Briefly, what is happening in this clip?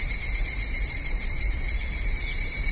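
A steady, high-pitched chorus of insects trilling without a break.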